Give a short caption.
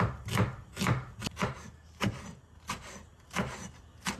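Chef's knife slicing green chili peppers and garlic on a wooden cutting board.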